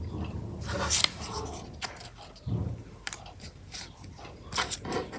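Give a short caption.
Paper cutouts being handled and pressed onto a paper drawing on a desk.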